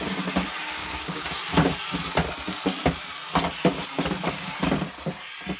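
Jakks Pacific Hulk Smash RC toy spinning on its back on a tabletop: its small electric motor whirring, with irregular hard plastic knocks as the fists and body strike the surface. The whirring stops near the end.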